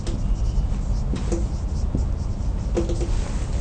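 Marker pen writing on a whiteboard: a series of faint, short strokes.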